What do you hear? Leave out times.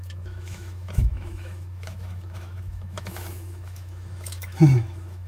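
A steady low hum throughout.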